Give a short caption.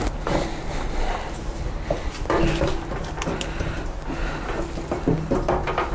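Irregular light clicks and knocks of the fuel pump and sending unit assembly being handled and seated on its rubber gasket in the fuel tank opening.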